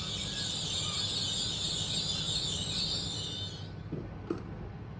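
Loud, steady hiss of air venting from a train at the station, cutting off suddenly about two-thirds of the way in, followed by a single sharp click.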